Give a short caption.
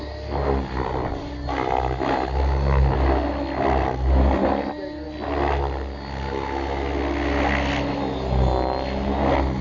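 Thunder Tiger Raptor E700 electric RC helicopter in flight at low head speed, rotor and motor sound rising and falling in pitch and loudness as it manoeuvres.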